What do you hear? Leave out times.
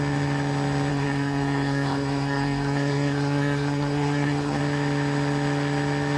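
Model aircraft motor and propeller running steadily.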